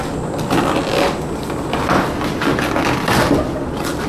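Cardboard box being cut and worked open with a knife: scraping and rustling of cardboard and tape, with a few sharp taps and knocks, the loudest about three seconds in.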